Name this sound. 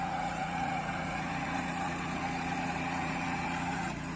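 reaper engine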